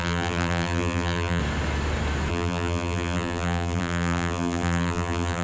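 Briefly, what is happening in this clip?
Steady city street ambience dominated by a low mechanical hum under an even rushing noise.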